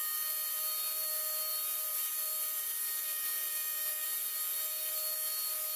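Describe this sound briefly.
Electric spray gun switched on.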